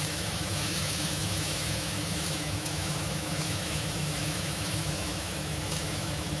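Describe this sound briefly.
Wet onion, green chili, ginger and garlic paste sizzling in hot oil in a steel kadhai as it is stirred with a metal spatula.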